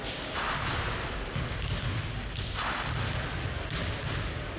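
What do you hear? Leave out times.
Several basketballs bouncing irregularly on a hardwood gym floor, with chatter of voices in the large hall.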